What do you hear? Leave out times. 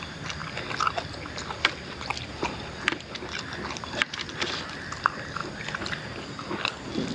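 A man chewing with his mouth full and smacking his lips as he eats grilled pork ribs by hand: irregular wet clicks and smacks.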